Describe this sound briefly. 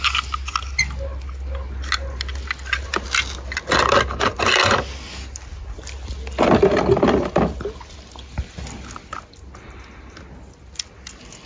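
A hand splashing and rummaging in a plastic tub of water to fish out toy cars: irregular splashes and knocks.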